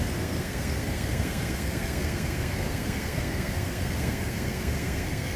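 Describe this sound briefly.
Fast, swollen river rushing over a weir and through rapids: a loud, steady wash of water noise with a heavy low rumble.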